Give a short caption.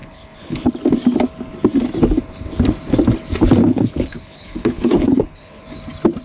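Water splashing and plastic knocking inside a cut-open jerry can as a hand chases and grabs a live mullet for bait.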